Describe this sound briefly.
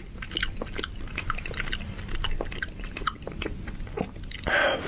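Close-miked eating of saucy noodles.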